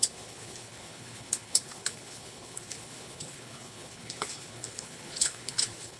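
Irregular light metallic clicks and taps of a small hex key and socket on the 2.5 mm Allen screws and metal tube of a JTS Airacuda air rifle's action as the screws are turned in. There are about a dozen clicks, a few sharper ones near the start and around four and a half to five and a half seconds in.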